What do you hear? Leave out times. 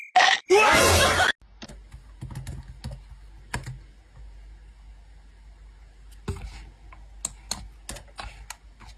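Typing on a laptop keyboard: irregular, quick key clicks, some in fast runs, over a low background hum.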